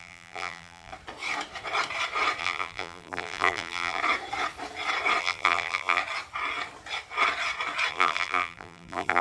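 Metal spatula scraping and stirring a thick ground green chilli paste around an aluminium pan: a rapid, continuous rasping scrape that starts about half a second in, with a short break near the end. The paste is being fried until the oil separates out of it.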